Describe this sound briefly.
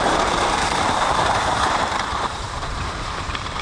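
Skis sliding and scraping over groomed snow, the hiss swelling several times as the skier turns, with wind buffeting the microphone.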